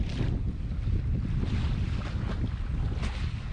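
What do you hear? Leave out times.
A pump inflating an inflatable stand-up paddleboard through a hose in its valve.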